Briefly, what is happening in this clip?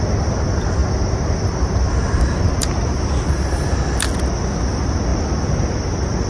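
Ambience of a flowing creek: a steady low rush of moving water under a constant high drone of insects.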